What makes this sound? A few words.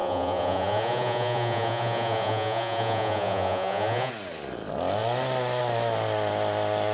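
chainsaw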